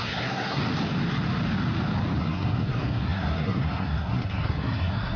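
F-16 fighter jet taking off in afterburner: a loud, steady rush of jet engine noise that grows deeper after about half a second.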